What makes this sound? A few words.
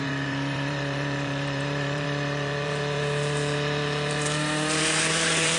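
fire pump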